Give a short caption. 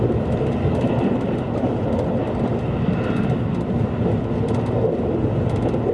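JR Kyushu limited express train running, heard from inside the carriage: a steady, continuous rumble of wheels on rail.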